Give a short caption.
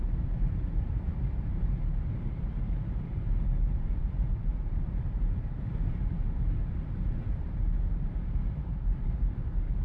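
Jeep Wrangler driving with the windows down, heard from inside the cabin: steady low wind buffeting mixed with road noise.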